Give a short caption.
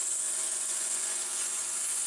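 Ultrasonic cleaner running, a steady high-pitched hiss and buzz from the cavitating bath as it lifts grime off a vintage Craftsman 1/4-inch ratchet and its parts, with a few faint clicks.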